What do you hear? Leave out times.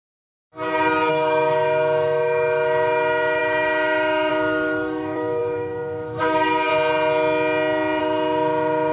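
Sudbury Wolves' ice hockey goal horn: a loud multi-tone air horn chord sounded in two long blasts.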